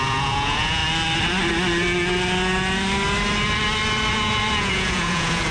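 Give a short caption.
IAME KA100 100cc two-stroke kart engine at full race pace, heard from the driver's seat, its revs climbing steadily on the straights and dropping sharply for the corners several times.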